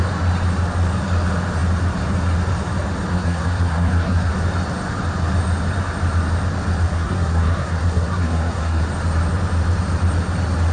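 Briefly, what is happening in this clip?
Drilling rigs and their heavy engines running with a steady, unbroken low drone.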